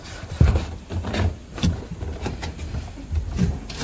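Scattered faint knocks and clicks of hands handling the front panel of a Samsung washing machine as it is taken apart.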